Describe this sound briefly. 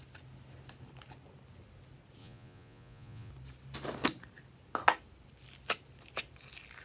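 Glossy slime being squeezed, stretched and pressed by hand: irregular sticky crackles, pops and tearing sounds as the slime pulls apart and folds.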